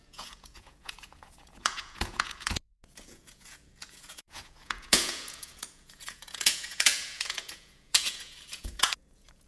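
Thin disposable plastic cup being cut and peeled off a cured silicone rubber mold: irregular crinkling, cracking and tearing of the plastic, with scraping rasps and sharp clicks. The sound cuts out abruptly twice.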